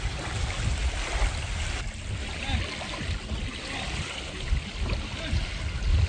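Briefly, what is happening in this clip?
Wind buffeting the microphone in a steady rumble, over small waves lapping on a sandy lake shore.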